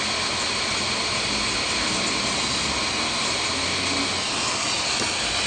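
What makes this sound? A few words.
cat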